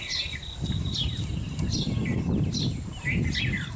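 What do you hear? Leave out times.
Small birds chirping off and on over a low rumble.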